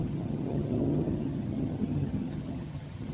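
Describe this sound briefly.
Thunder rumbling over steady rain.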